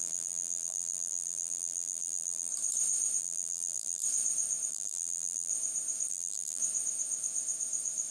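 Crickets chirping in a continuous high trill, with a few sharp computer mouse clicks in the second half.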